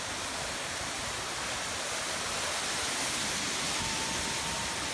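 Steady rushing of whitewater from a breaking wave in an artificial wave pool, with a faint steady tone for about a second near the end.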